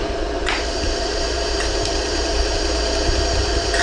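Steady hum of a LaserStar jewelry laser welder with a few sharp clicks, one clear one about a second in and another near the end, as laser pulses fill a pinhole in a hollow gold earring.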